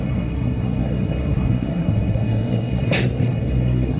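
Strong wind buffeting the microphone, a steady low rumble, with a brief click about three seconds in.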